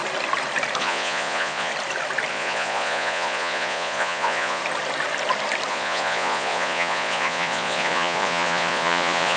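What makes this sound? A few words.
stream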